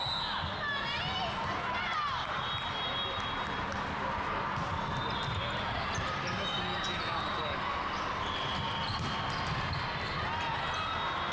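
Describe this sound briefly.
Crowded volleyball hall: a steady din of many voices and player calls, with sharp smacks of volleyballs being hit and bounced on the courts, the loudest a few times through.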